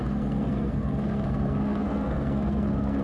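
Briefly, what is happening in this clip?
Air ambulance helicopter running loudly as it comes down low and sets down on the pavement, its rotor giving steady low tones under a continuous turbine rush.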